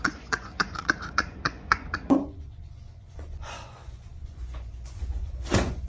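A man laughing hard in quick breathy bursts that stop about two seconds in. After that there is a quiet room with a low hum and a few soft rustles.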